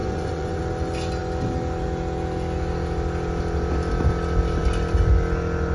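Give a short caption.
Steady hum of several even tones, with scattered light clicks and a few low knocks from handling a wire bird cage and fitting its fiber spokes.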